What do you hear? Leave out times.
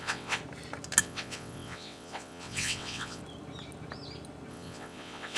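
Tapioca pearls and syrup squeezed from a plastic pouch, dripping and pouring into a metal mesh strainer, with a metal spoon clinking and scraping against the mesh. Scattered sharp clicks and knocks over a faint steady hum.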